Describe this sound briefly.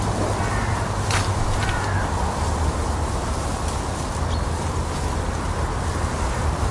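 Open-air festival ambience: a steady background hum and hiss.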